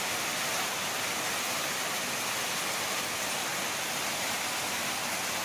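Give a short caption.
A steady, loud rushing noise that holds even throughout, with no rhythm, pitch or separate knocks in it.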